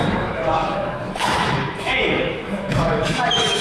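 Badminton rackets striking a shuttlecock twice during a rally, sharp cracks about a second and a half apart, echoing in a large gym hall, over voices.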